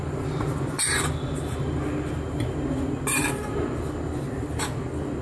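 A metal spoon stirring mashed potato and flour in a stainless steel wok, scraping and knocking against the pan three times, the loudest about half a second in.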